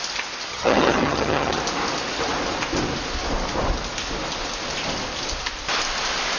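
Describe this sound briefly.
Heavy rain falling steadily, recorded in mono on a Tascam DR-40 handheld recorder's built-in microphone without a windscreen. Several peals of thunder rumble over it.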